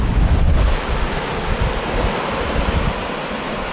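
Wind blowing across the microphone, with heavy low gusts in the first second or two that ease to a steadier, quieter rush.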